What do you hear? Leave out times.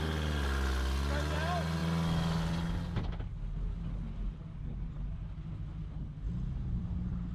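Suzuki Samurai engine revving up and down as the rig crawls over boulders.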